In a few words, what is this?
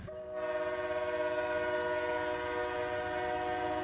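train horn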